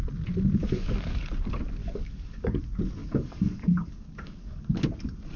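Small waves lapping and slapping against the hull of a small boat drifting on a light swell, with scattered irregular light knocks.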